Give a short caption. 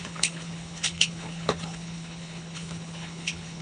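Hand pruning shears snipping hydrangea stems into cuttings: about twenty irregular, sharp clicks over a steady low hum.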